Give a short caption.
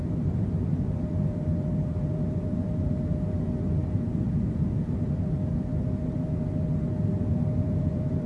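Boeing 767's jet engines running steadily, heard from inside the cabin.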